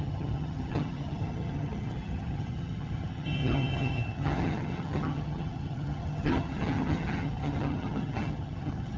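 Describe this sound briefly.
Diesel engines of a crawler excavator and a tipper truck running steadily, mixed with passing road traffic.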